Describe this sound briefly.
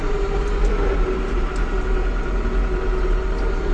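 Yanmar YT359 tractor's diesel engine running steadily under way, heard from inside the closed cab.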